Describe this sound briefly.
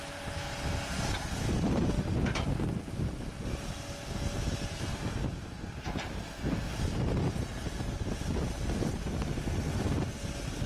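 2002 Case CX240 hydraulic excavator's diesel engine running under load as the boom, arm and bucket are worked.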